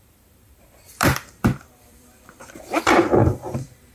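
Hard plastic VHS cassette and case being handled: two sharp clacks a little over a second in, then a longer scraping rustle of plastic near the end.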